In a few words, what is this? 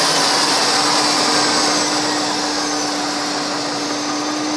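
car engine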